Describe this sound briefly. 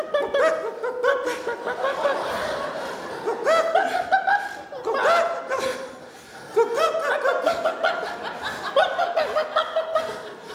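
Laughter.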